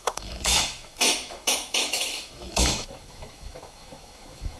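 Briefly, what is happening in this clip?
Steel bicycle spokes clinking, rattling and scraping as they are handled and threaded through a hub flange, with many sharp metallic clicks.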